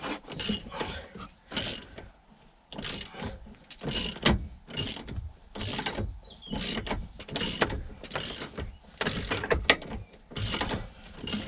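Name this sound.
ratchet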